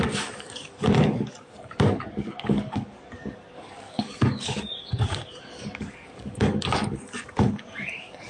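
A hand kneading sticky date paste with chopped almonds in a plastic bowl: irregular knocks and taps as the fingers press and scrape the mixture against the bowl.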